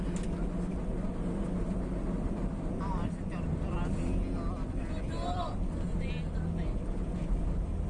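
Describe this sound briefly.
Steady engine and road noise inside a moving vehicle's cabin at highway speed, with a low engine hum.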